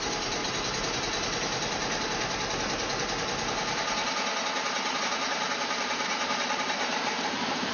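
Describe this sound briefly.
Workshop machinery running steadily.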